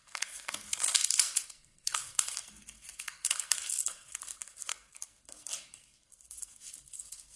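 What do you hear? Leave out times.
Kinder Joy egg wrappers of thin foil and plastic film crinkling and tearing as they are peeled open by hand.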